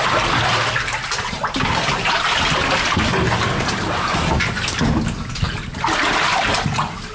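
Water splashing and sloshing in surges as someone crawls through a flooded mine passage, with a couple of sharp knocks partway through.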